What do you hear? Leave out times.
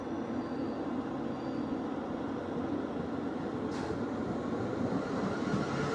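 Class 230 D-Train, a converted London Underground D78 unit with Ford diesel engines, approaching along a curve into the platform and growing steadily louder.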